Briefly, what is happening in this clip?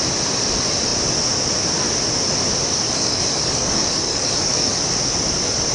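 Steady rushing noise, unchanging, with a constant high-pitched drone on top.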